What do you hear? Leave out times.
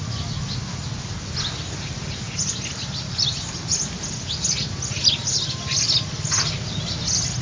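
Small birds chirping in many short, quick calls, scattered irregularly, over a steady low rumble.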